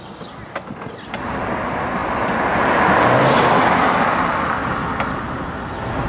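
A yellow taxi cab passing close by. Its engine and tyre noise swells, peaks about three and a half seconds in, then slowly fades.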